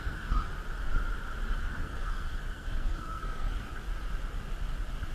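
Outdoor street ambience picked up by a body-worn GoPro while walking: a steady low rumble on the microphone, with a soft thump about half a second in and another near the end.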